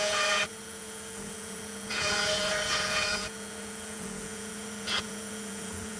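CNC router spindle engraving lettering into a walnut board: a steady spindle hum, with the noisy rasp of the bit cutting the wood coming and going three times, the longest stretch about a second and a half.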